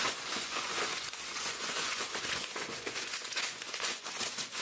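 Plastic mailer bag and bubble wrap crinkling and crackling as hands pull a parcel open.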